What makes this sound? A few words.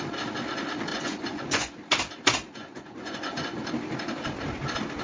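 staple gun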